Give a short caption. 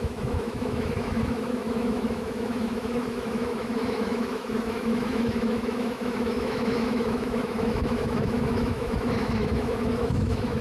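A swarm of honeybees in flight, a dense steady buzzing hum all around.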